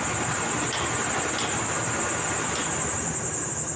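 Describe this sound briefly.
20-inch electric floor fan running after its blown fuse was replaced, giving a steady rush of air. Over it runs a steady high-pitched trill, with a few soft clicks at irregular intervals.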